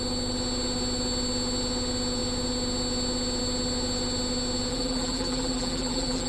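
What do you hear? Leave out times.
Front-loading washing machine spinning its drum at a constant high speed: a steady hum with a fixed-pitch whine from the motor, unchanging throughout.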